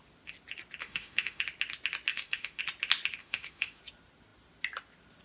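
A fast, even run of small plastic clicks, about nine a second for some three seconds, from a small sunscreen bottle being worked in the hands, then two more clicks near the end.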